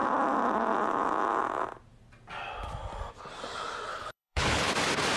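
A long, loud fart lasting about two seconds, then a quieter stretch with a low rumble and a short burst of noise, before the sound cuts off abruptly.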